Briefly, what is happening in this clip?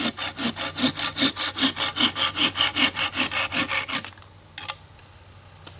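Hand saw cutting off the wooden wedge and handle end that stick out of the top of an axe eye, in quick back-and-forth strokes.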